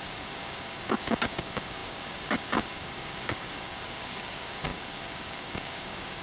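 Sharp little clicks and taps of a paintbrush knocking and working in the wells of a metal watercolour paint tin: a cluster between about one and two and a half seconds in, then a few single ticks, over faint room hiss.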